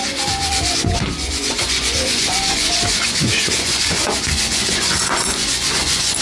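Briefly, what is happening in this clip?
Sandpaper rubbing a walnut chair-frame part by hand, in steady, rapid back-and-forth strokes.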